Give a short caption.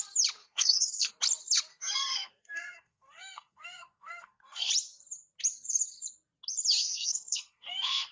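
Infant macaque screaming in distress.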